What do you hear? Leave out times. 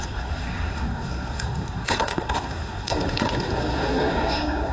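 Handling noise from an axe head, wooden handle and marker pen.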